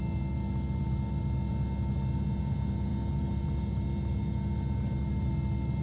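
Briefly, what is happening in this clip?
Mi-8 helicopter in flight, heard on board: the loud steady drone of its twin turboshaft engines and main rotor, with several steady whining tones above the rumble.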